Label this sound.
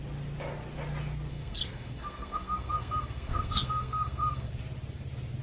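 bird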